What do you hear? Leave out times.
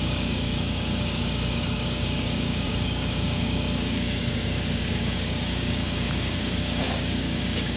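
An engine running steadily at idle: a constant low drone with hiss.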